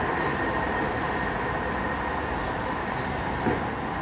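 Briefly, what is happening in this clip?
Class 323 electric multiple unit running away from the station after departing, a steady train hum that fades gradually as it draws off into the distance.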